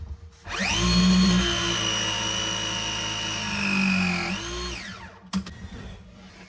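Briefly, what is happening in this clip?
Battery-powered pipe press tool crimping a copper press fitting on copper pipe.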